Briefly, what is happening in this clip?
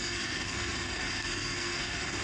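Steady background hum and hiss, even in level throughout, with a faint high steady tone over it.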